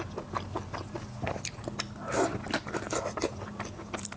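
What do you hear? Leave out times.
Close-miked eating sounds of saucy noodles and braised chicken.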